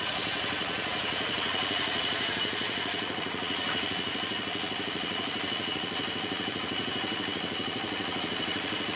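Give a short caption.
Large vertical band saw running steadily: a continuous mechanical drone with a steady high whine on top.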